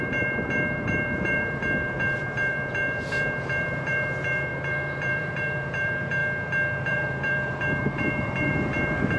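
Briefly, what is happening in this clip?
Approaching freight train led by a GE ES44DC diesel locomotive, its engine rumbling steadily under load.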